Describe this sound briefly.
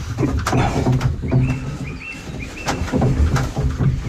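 Someone climbing and moving about in a wooden hunting stand: irregular knocks and thumps on wood.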